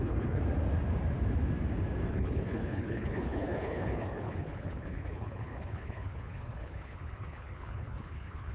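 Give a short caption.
McDonnell Douglas MD-90-30 airliner's two rear-mounted IAE V2500 turbofan engines at takeoff power on the takeoff roll, the noise fading steadily as the jet moves away down the runway and lifts off. A thin steady whine holds through the later part.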